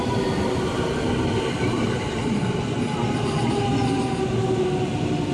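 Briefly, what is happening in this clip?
JR West suburban electric train pulling into the station and slowing past the platform: steady electric-motor whine over wheel-and-rail rumble.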